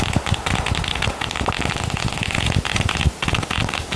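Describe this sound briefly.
Paper pages of a flipbook riffling rapidly off the thumb.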